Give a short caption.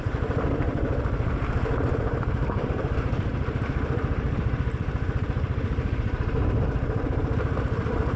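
Motorcycle engine running steadily while riding over a rough gravel track, with faint clatter from the loose surface.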